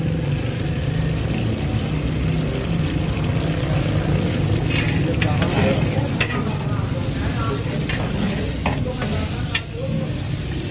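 Sliced onions sizzling in oil in a large aluminium cooking pot while a metal ladle stirs them, scraping against the pot with several sharp scrapes in the second half. A steady low rumble runs underneath.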